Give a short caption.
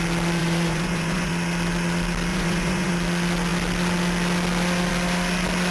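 Skip Barber open-wheel race car's engine, heard loud from the cockpit, pulling through the gears.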